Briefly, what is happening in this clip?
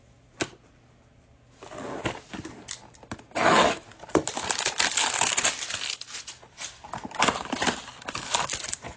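A Donruss Optic football hanger box being torn open and the plastic wrapper around its cards crinkled.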